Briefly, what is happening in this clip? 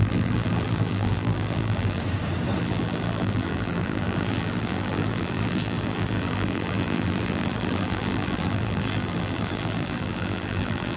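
Florida East Coast Railway intermodal freight train, with double-stack container cars and trailer cars, rolling past. Its wheels give a steady rumble on the rail, with frequent clicking and faint, intermittent high wheel squeal.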